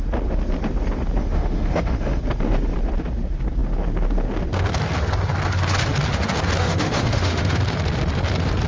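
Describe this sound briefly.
Motorcycle riding at a steady speed: a low steady engine hum under heavy wind rush on the microphone.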